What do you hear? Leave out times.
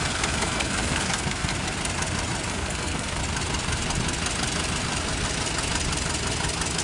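Several vintage farm tractor engines running together as a line of old tractors drives past, a steady mix of engine chugging and exhaust noise.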